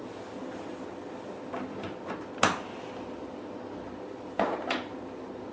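Handpiece connectors being plugged into the front-panel sockets of a hydra facial machine: a handful of short plastic clicks and knocks, the loudest about two and a half seconds in, over a faint steady hum.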